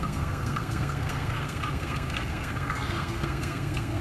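CC 201 diesel-electric locomotive engine running at low power as the locomotive rolls slowly in, a steady low drone.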